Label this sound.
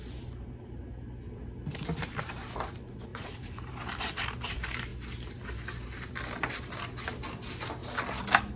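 scissors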